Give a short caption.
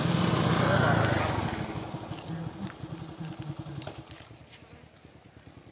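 A motorcycle passing on the road.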